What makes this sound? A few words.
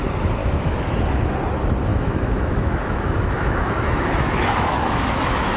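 wind noise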